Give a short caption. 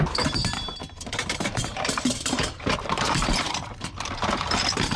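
Metal pots, pans and cookware clattering and knocking against each other as they are rummaged through in a cupboard: a rapid, irregular run of clanks and rattles.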